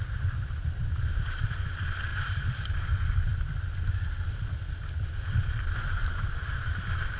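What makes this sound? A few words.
wind noise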